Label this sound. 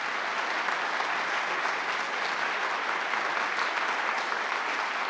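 audience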